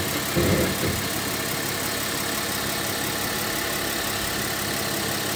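Car engine idling as the car creeps forward slowly, with a short louder burst right at the start and another about half a second in.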